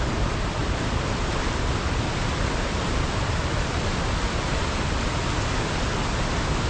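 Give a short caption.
Steady, loud rushing roar of a large waterfall, heavy muddy water pouring over a rock lip.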